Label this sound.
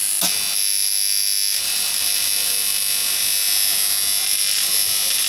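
electric arc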